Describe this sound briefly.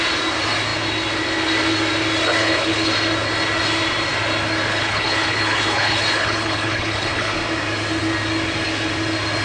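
Airliner engines running steadily.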